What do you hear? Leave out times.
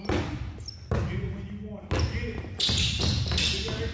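Basketballs bouncing on a hard indoor court floor as players dribble: about five sharp, echoing bounces at uneven intervals.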